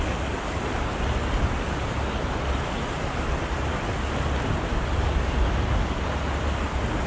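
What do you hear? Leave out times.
Shallow rocky stream running over stones, a steady rushing hiss, with wind buffeting the microphone in low gusts.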